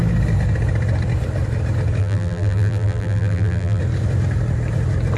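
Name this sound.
outboard motor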